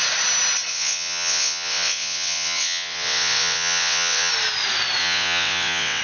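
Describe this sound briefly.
Power tools running during building work: a high whine that repeatedly speeds up and cuts off, over steady scraping and sawing noise.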